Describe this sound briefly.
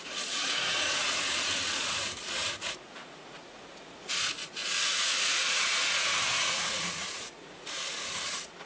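Turning tool cutting the inside of a spinning green (wet) butternut bowl on a wood lathe, a noisy scraping cut in passes with short breaks.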